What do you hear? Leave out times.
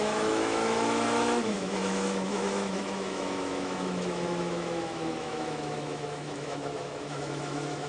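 Race car engine under hard acceleration, heard from inside the cockpit.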